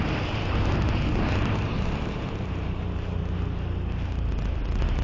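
A boat engine running with a steady low rumble, over a haze of wind and water noise.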